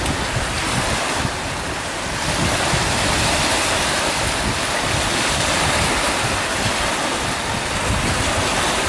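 Strong wind buffeting the microphone in uneven low gusts over the steady hiss of choppy sea and surf. The hiss grows fuller about two and a half seconds in.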